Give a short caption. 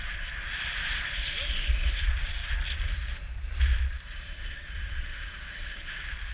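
Skis sliding and scraping over packed snow, a hiss that swells and fades through the run, over a low rumble of wind buffeting the camera's microphone.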